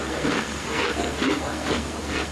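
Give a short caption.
A chocolate chip cookie being bitten and chewed.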